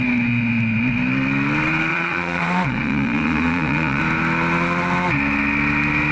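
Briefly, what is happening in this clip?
Single-cylinder four-stroke engine of a YCF 125cc pit bike at racing speed, heard from on board. The engine note rises and falls continually, with several sudden jumps in pitch as it is shifted through the gears and eased off for corners.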